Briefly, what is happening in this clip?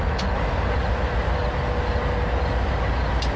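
Freight train passing: its lead diesel locomotives' engine rumble fades as they pull away, and the hopper cars roll by behind them.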